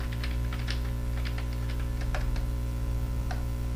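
Computer keyboard keystrokes: a quick run of key clicks over the first second and a half, then a few single presses. A steady electrical hum runs underneath.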